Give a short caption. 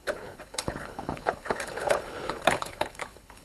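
Irregular small clicks and taps of hands handling the lamp sockets and plastic housing under a microscope head while the lamps are plugged back in.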